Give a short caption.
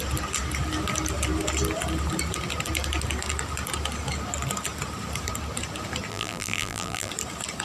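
A domestic rabbit chewing a green leaf close up.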